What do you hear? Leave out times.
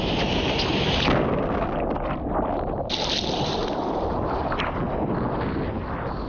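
Sea water sloshing and rumbling against a surfboard and an action camera held at the water's surface, with several bursts of hissing spray.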